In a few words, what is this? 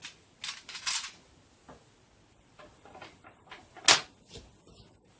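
sword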